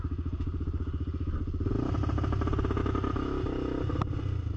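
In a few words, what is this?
ATV engine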